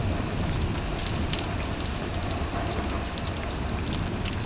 Mont-Saint-Guibert, Belgique - Thunderstorm
A terrible thunderstorm ravage the Brabant-Wallon district. 30 Liters fall down in 10 minutes. In the nearby city of Court-St-Etienne, 300 houses were devastated. On 14:42, the thunderbolt is very near.
Mont-Saint-Guibert, Belgium, 23 June 2016